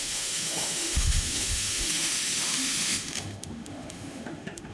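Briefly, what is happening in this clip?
Hot steel horseshoe pressed against a horse's hoof.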